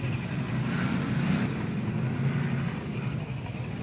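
A vehicle engine running nearby at a steady idle, a continuous low rumble.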